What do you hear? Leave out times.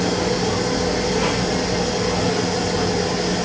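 Steady hum and rumble of a Metro-North M7 electric railcar, heard from inside its small restroom.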